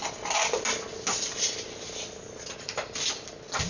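Scissors cutting through folded construction paper, two layers at once: a handful of short, crisp snips at irregular intervals.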